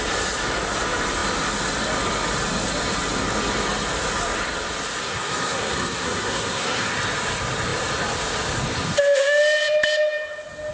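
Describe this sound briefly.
Steady hiss of escaping steam from a Merchant Navy class steam locomotive.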